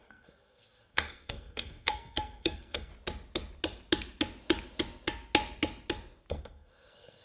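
Hands slapping a fresh ball of stoneware clay on a potter's wheel head, shaping and centring it before throwing. A quick run of wet slaps, about four a second, begins about a second in and stops shortly before the end.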